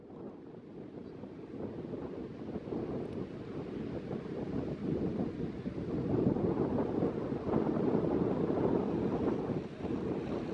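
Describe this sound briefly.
Wind buffeting the microphone over the sound of surf.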